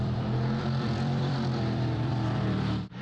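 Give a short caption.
High-horsepower mud bog truck engines at high revs, the pitch climbing and falling as the throttle is worked through the mud pit.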